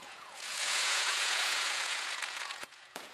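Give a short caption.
Fireworks display.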